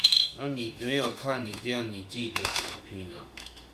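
Hard plastic Duplo-style building bricks clattering and clicking as they are handled and pressed together, loudest at the very start and again about two and a half seconds in, with a wordless voice in between.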